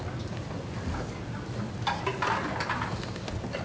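Rustling and soft handling knocks as a group of children lift their violins and bows into playing position, with a louder burst of rustle about two seconds in.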